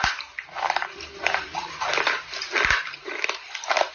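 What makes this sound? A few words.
chewing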